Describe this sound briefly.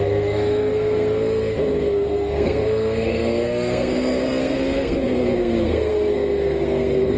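Trans Am race car's V8 engine heard from inside the cockpit at racing speed. Its note climbs under acceleration and drops back as the driver lifts and downshifts for corners, several times over, with steady wind and road noise underneath.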